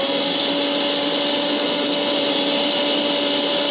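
Mixer grinder running steadily, blending strawberries and milk into a milkshake: a steady motor whine holding one pitch over the rushing churn of the liquid in the jar.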